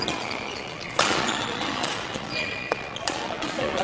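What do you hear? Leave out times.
Badminton rackets striking a shuttlecock during doubles rallies: sharp cracks at irregular intervals, echoing in a large sports hall, over a background of players' voices.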